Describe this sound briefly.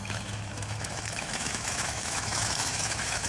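A miniature horse in hoof boots pulling a light cart on a gravel road: steady hoofbeats and crunching gravel under the hooves and cart wheels.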